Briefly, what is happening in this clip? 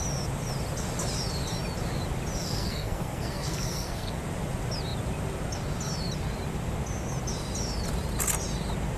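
Nestlings begging.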